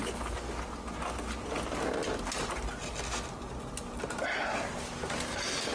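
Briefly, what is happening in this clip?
Scattered small clicks, rattles and knocks of hands and tools working on fittings behind a classic Mini's dashboard, with a few short scraping rustles.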